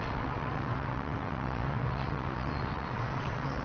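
Train approaching from a distance: a low steady hum over a constant hiss of background noise, with a few faint bird chirps.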